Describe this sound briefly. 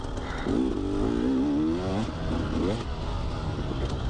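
Enduro dirt bike engine under way on a trail, repeatedly revving up and easing off as the throttle is worked.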